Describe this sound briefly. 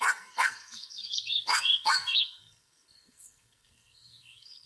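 Pomeranian throwing a tantrum, yipping and squealing in high-pitched bursts.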